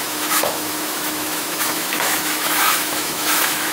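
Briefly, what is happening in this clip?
Hands pressing, patting and rubbing Danish pastry dough against a floured countertop: soft brushing swishes with a few light taps.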